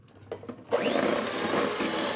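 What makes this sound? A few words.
hand mixer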